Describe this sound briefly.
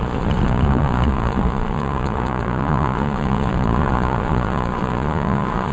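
Car driving steadily along a dry road, engine and tyre noise heard from inside the cabin.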